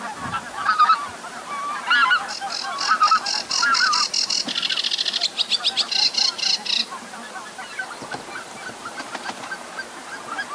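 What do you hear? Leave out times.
A flock of wild geese, greater white-fronted geese among them, calling in irregular overlapping bursts of honks.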